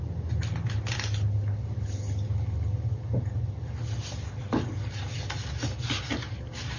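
Rustling and crinkling of snack packaging being handled, with one sharp tap about five seconds in, over a low steady hum.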